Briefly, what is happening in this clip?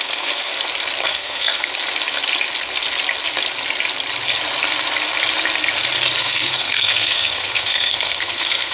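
Marinated, flour-coated chicken pieces deep-frying in hot oil in a metal pot.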